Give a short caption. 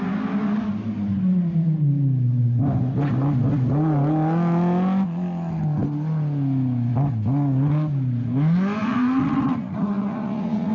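Rally car engine revving hard, its pitch climbing and dropping again and again as it accelerates, changes gear and slows on a wet stage.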